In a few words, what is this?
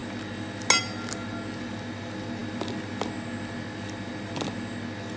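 metal bowl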